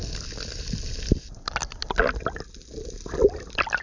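Water gurgling and sloshing around an underwater camera. It starts as a steady hiss and from about one and a half seconds in turns to irregular bubbly bursts.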